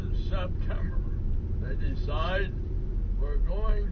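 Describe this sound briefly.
Steady low rumble of a moving vehicle's engine and road noise, with a voice talking indistinctly over it.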